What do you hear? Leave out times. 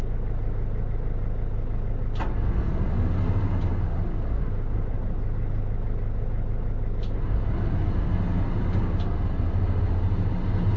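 Recovery truck's engine idling steadily.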